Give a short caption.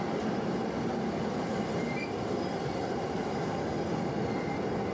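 Double-deck car-carrier freight wagons running past at speed close by: a steady, loud rumble and rattle of wheels on the rails.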